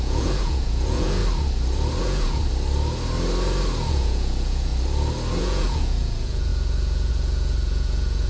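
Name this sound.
motorcycle engine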